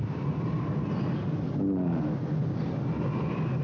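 Steady low rumble of background noise, with a short voiced hesitation from a man about two seconds in.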